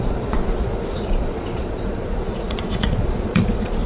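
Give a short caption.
A few small, sharp clicks and taps of spinning-reel parts being handled as the spool is fitted back onto the reel's shaft.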